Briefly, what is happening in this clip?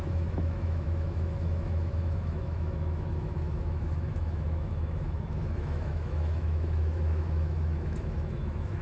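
Scania N230UD Enviro 400 double-decker bus on the move, heard inside on the upper deck: a loud, steady low drone from its five-cylinder Scania DC9 diesel mixed with road noise.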